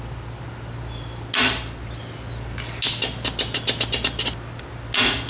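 Spring-loaded desoldering pump (solder sucker) firing twice with a sharp snap as its plunger is released to suck molten solder off the switch terminals, with a quick run of small clicks between the two shots.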